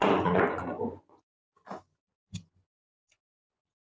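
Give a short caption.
Close-miked eating sounds.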